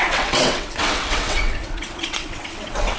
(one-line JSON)
{"title": "Guangming Rd., Fangyuan Township - Oyster Shell", "date": "2014-03-08 16:42:00", "description": "Oyster Shell, in the Small village, Children's sound, Traffic Sound\nZoom H6 MS+ Rode NT4, Best with Headphone( SoundMap20140308- 5 )", "latitude": "23.93", "longitude": "120.32", "altitude": "5", "timezone": "Asia/Taipei"}